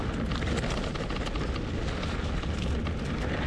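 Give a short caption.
Mountain bike ridden fast on a trail: wind rushing over the camera microphone with a heavy low rumble, and many small knocks and rattles from tyres and frame on rough ground.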